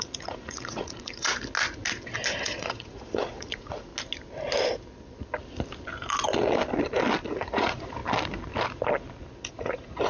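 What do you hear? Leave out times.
Pani puri being eaten close to the microphone: crisp, hollow fried puris crunching between the teeth, with steady chewing and many small sharp crackles.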